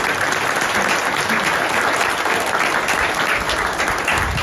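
A crowd applauding: many hands clapping steadily together.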